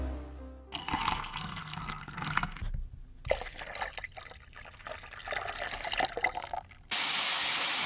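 Milk pouring from a plastic packet into a steel saucepan, an irregular splashing trickle with a short break partway through. About seven seconds in, a steady hiss takes over.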